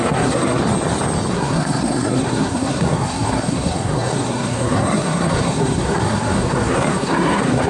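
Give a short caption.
MH-60R Sea Hawk helicopter turbines running on the flight line: a steady, dense mechanical noise with a thin high whine over it.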